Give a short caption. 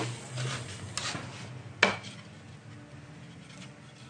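Electric hand planer cutting a new wooden board.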